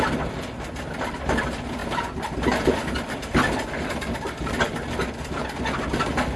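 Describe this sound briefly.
Moving pickup-truck taxi (songthaew) heard from its open-sided rear passenger compartment: engine and road noise with wind on the microphone, and irregular rattles and knocks from the vehicle's frame.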